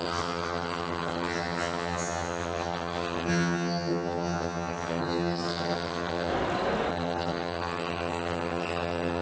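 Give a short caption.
Table tennis balls clicking off bats and tables from several matches in a large echoing sports hall, with short high squeaks of shoes on the floor and background chatter.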